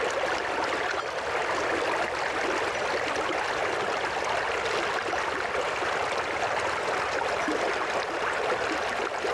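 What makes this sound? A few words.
stream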